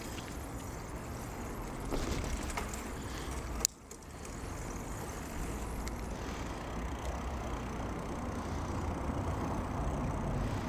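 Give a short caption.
Steady wind and road rumble on a clip-on lavalier mic while riding a bicycle.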